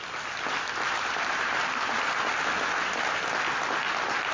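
Audience applauding, swelling in over the first second and then holding steady.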